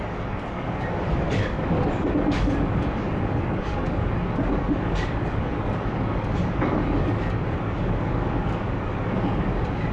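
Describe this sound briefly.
JR Kyushu 813 series electric train running, heard from inside the car.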